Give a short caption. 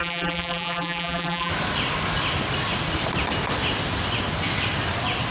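Outdoor insect and bird ambience.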